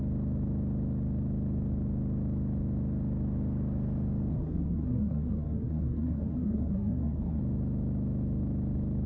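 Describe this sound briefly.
Triumph Scrambler 1200 XC's 1200 cc parallel-twin engine under way.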